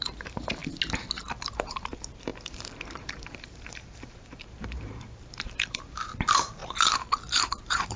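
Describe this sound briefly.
Close-miked chewing and biting of raw yellow stingray liver.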